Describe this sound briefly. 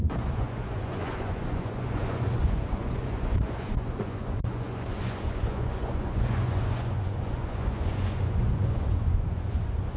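Wind blowing on the microphone over rough surf and breaking waves, with a boat's outboard engines running beneath as it crosses the choppy water.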